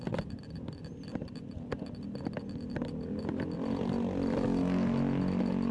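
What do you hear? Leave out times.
Highway traffic going past.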